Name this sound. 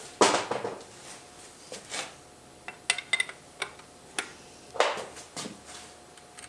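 ratchet wrench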